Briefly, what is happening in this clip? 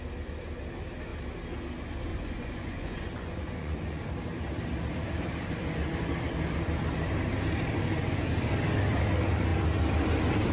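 Waratah electric multiple-unit train running into the platform.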